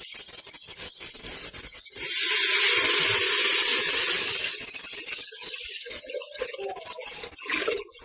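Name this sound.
water pouring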